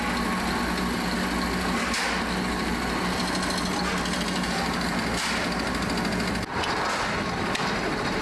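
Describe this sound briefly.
Steady electric-motor hum of metalworking shop machinery, with a few faint metallic clicks.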